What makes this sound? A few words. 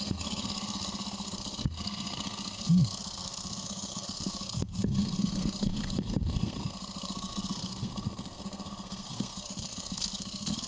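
motorcycle engine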